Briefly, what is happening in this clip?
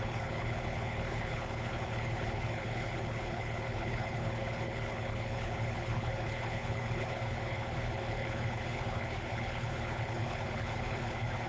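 Cessna 172's piston engine and propeller running steadily in cruise flight. The note holds constant, with rushing airflow over the camera, which is mounted outside the cabin.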